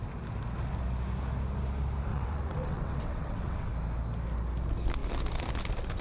pigeons and trams behind Baltimarket
trams passing by, pigeons and locals walking behin the Baltimarket at Kopli street. (jaak sova)